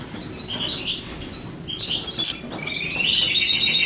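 Cage finches chirping in short, scattered calls, with one sharp click about two and a half seconds in, then a rapid twittering trill that starts near the end.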